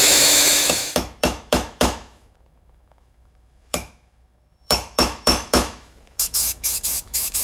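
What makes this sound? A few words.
cordless drill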